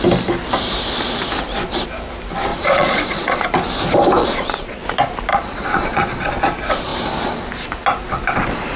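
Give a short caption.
A hand tool rasping and scraping on wood in irregular stretches.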